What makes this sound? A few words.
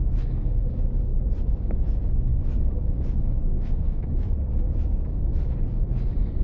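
footsteps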